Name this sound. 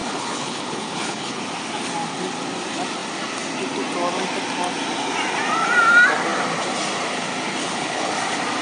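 ambience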